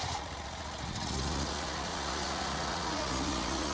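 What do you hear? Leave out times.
Hustler zero-turn mower's engine running under load as the mower tries to drive out of mud for traction.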